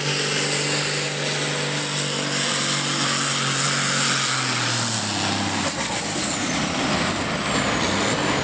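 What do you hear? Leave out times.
Farm tractor engine running hard, pulling a weight-transfer sled in a tractor pull.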